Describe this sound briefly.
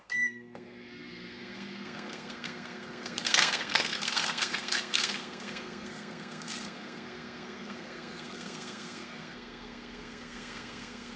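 Microwave oven beeping as it is started.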